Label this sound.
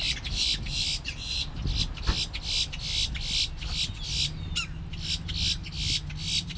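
grackle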